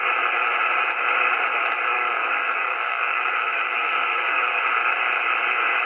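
Icom R71E receiver's speaker giving a steady rush of noise in USB mode as it is tuned down through the low-frequency band around 100 kHz. The noise is heavy local interference, which the owner blames on something a neighbour switched on.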